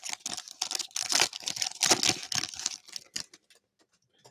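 Trading-card pack wrapper being torn open and crinkled, with cards rustling in the hands. It comes as a quick run of crackly bursts that stops about three and a half seconds in.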